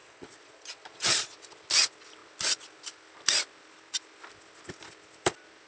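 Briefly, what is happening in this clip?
Hands and a prying tool working on a Bluetooth speaker's plastic housing during disassembly: irregular clicks, taps and scrapes, bunched in clusters, over a faint steady hum.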